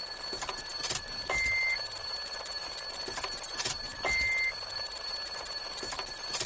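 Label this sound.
electronic beep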